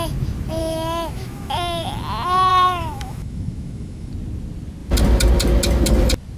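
A voice crying in short rising-and-falling wails, which stop about halfway through. After a brief gap, a loud burst of harsh noise with rapid clicks lasts a little over a second and cuts off suddenly.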